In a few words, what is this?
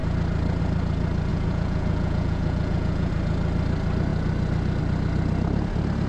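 tractor engine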